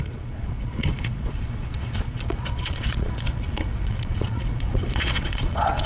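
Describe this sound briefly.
Several sharp plastic clicks and knocks as the electrical connector on an intake manifold runner control valve is handled and worked loose, over a steady low hum.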